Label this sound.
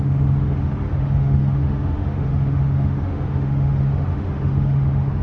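ship engine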